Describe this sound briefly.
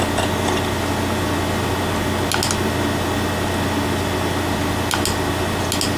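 Computer keyboard being typed on: runs of key clicks with short pauses between them, over a steady low hum.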